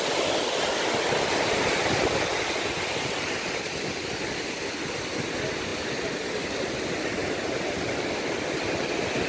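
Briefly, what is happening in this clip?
Beach ambience: a steady rush of sea surf and wind, swelling and easing slowly.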